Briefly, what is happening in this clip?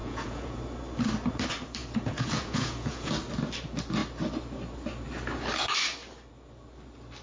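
Cat nosing and pawing at a plastic jar of dry cat food: a string of irregular plastic knocks, taps and scrapes.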